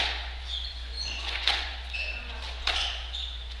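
Squash rally on a glass-walled hardwood court: the ball is struck and smacks off the walls roughly once a second, with short high squeaks of court shoes on the wooden floor between the hits.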